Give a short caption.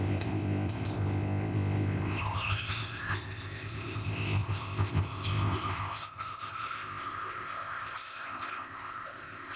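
Espresso machine steam wand steaming milk in a stainless steel pitcher.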